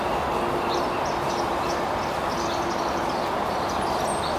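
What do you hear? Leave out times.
Steady hum of distant freeway traffic, an even noise that holds at one level throughout.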